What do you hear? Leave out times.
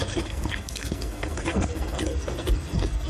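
Close-miked chewing and mouth sounds of a person eating rice, curried egg and petai beans by hand, with frequent small crunches, wet smacks and clicks.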